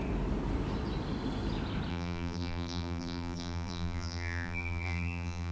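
A songbird singing a run of quick, high, falling chirps about halfway through, followed by a few short whistled notes, over a steady low outdoor rumble.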